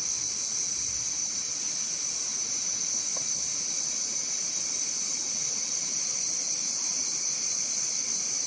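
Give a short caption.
A steady, high-pitched insect chorus drones without a break.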